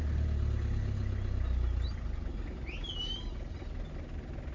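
Vehicle engine running with a steady low hum, heard from inside the cab, easing off about one and a half seconds in. A short high squeak about two and a half seconds in.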